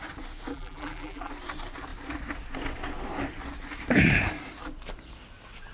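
Chalk being wiped off a blackboard: a run of short rubbing and scuffing strokes, then a louder, short noisy burst about three and a half seconds in.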